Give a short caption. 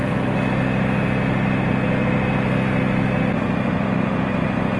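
Heavy diesel engine of a mobile crane running steadily through a heavy lift, a loud low drone.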